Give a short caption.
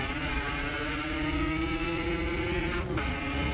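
Yamaha RX-King's single-cylinder two-stroke engine running hard at speed, its buzzing pitch climbing slowly.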